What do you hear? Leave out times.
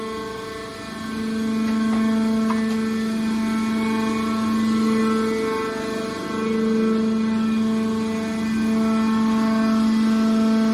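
Hydraulic power unit of a scrap metal baler running: electric motor and pump giving a steady hum with a whine at one fixed pitch.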